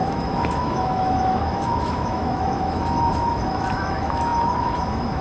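Japanese ambulance siren sounding its two-tone 'pii-poo', a higher and a lower note taking turns, each held a little over half a second, over steady background noise.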